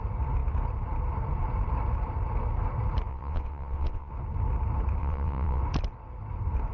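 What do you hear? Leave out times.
Steady wind rush and tyre noise while riding a road bicycle, picked up by a bike-mounted action camera's microphone, with scattered sharp clicks and knocks from bumps in the road.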